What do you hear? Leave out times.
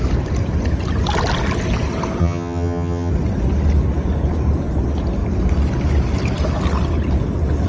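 A steady low rumble with moving water, and a few scattered brief clicks.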